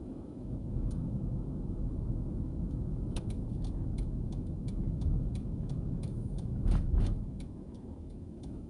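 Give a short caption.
Low rumble of a vehicle driving.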